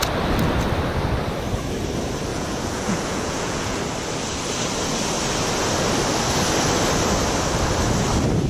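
Waves washing onto the beach, mixed with steady wind rumble on the microphone; the rush drops away briefly near the end.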